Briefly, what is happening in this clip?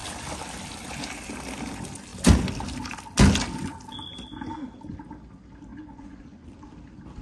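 Water running from a tap in two runs.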